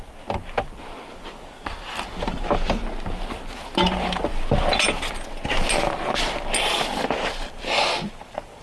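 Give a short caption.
A steel-hooked Logox peavey biting into and levering a log, with irregular knocks, clinks and scrapes of metal on wood.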